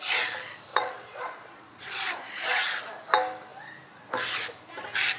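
Plastic spatula scraping and stirring a dry ground ingredient across a non-stick wok, in three spells of scraping. It knocks sharply against the pan twice, about half a second in and midway through.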